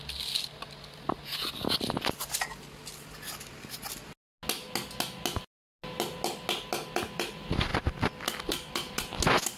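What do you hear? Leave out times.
A knife scraping the skin off a green papaya in short strokes.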